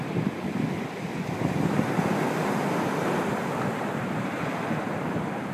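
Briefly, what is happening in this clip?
Sea surf.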